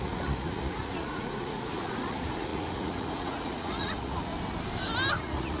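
Creek water running steadily over a small rocky cascade. Near the end a child's high-pitched squeal or call comes twice, the second louder.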